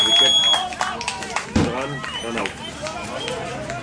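Several young cricketers' voices calling out and chattering over one another on the field, with a thin steady high tone in the first second and a single sharp knock a little before the middle.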